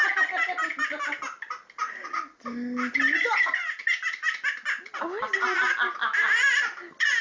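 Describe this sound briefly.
A baby belly-laughing hard in repeated fits, each a quick run of breathy ha-ha pulses, with short breaks for breath between fits.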